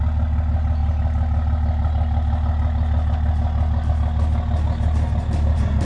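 Truck engine idling steadily with a low, even hum.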